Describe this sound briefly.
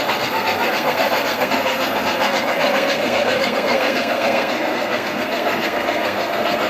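O scale model trains running on the layout track: a steady, even rolling noise from the wheels and motors, with no pauses.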